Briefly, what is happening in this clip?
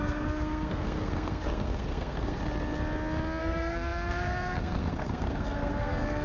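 Honda CB650F's inline-four engine through a Prospeed carbon-fibre aftermarket exhaust, pulling hard under acceleration.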